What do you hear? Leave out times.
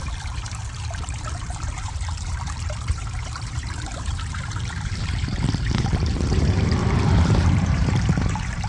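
Small creek trickling steadily over a shallow bed, with a low rumble underneath.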